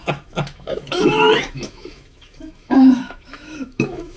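A person coughing in short bursts and making gagging, throat-clearing noises while forcing down a dry dog biscuit, with a longer strained vocal sound about a second in and another near three seconds.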